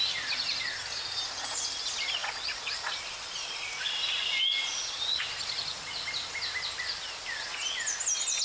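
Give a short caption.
Small songbirds chirping and trilling, many short calls and quick falling notes overlapping.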